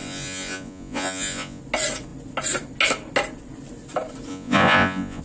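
Chopped onions scraped off a wooden cutting board into a pot: a run of short scrapes and knocks of the board against the pot, then a louder clatter about four and a half seconds in as the board is set down on the granite counter.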